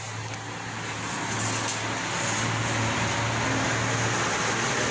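A motor vehicle running close by: a steady low engine hum under a broad rushing noise that grows louder over the first few seconds and then holds steady.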